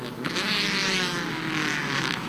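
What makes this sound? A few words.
race car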